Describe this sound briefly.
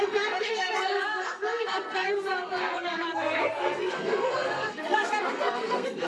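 Several people talking at once in a large room: overlapping crowd chatter with no single clear voice.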